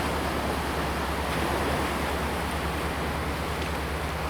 At the beach, sound of the Waves
Zoom H2n MS+XY
Huxi Township, 202縣道, 21 October 2014